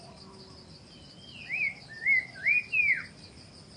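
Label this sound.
bird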